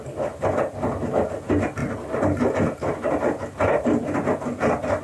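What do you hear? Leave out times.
Whirlpool FSCR90425 front-loading washing machine's drum turning during the wash phase of a Cotton 40°C cycle: wet laundry and water sloshing and dropping inside with an irregular patter.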